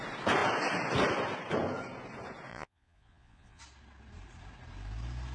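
Loud rough noise with several louder surges that cuts off abruptly about two and a half seconds in. After it, a heavy truck's diesel engine runs with a low, steady hum that grows louder.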